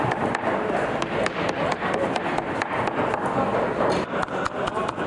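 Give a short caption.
Kitchen clatter.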